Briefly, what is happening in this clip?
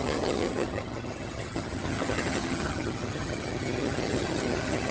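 Freight train of tank cars rolling past close by: steel wheels clicking over the rail joints in a running clickety-clack over a steady rumble.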